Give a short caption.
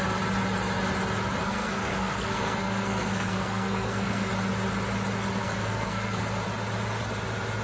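Heavy diesel engines of a self-propelled forage harvester and the tractor hauling alongside it running steadily under load while chopping corn, with a low, even hum.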